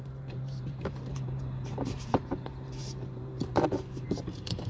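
Screwdriver working a stubborn screw out of a car dashboard's front speaker mount: scattered small clicks and scrapes over a steady low hum.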